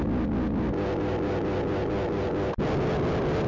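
A bell sound clip put through heavy audio effects: loud, distorted and clipped, its pitch warbling, with a steady pulsing flutter. It drops out for an instant near the end as one effect cuts to the next.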